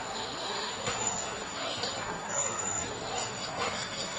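Open-air ambience at a football oval: a steady wash of distant noise with a few faint high bird chirps, and no single sound standing out.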